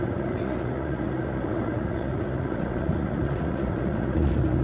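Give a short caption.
Cockpit noise of a Bombardier Challenger 350 on its landing rollout.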